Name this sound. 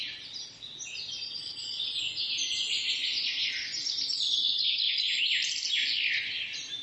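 songbird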